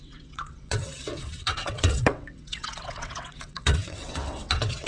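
Steel ladle stirring coconut milk mixed with kokum water in a steel bowl: the liquid sloshes, with sharp clinks of ladle against bowl about a second in and again near four seconds.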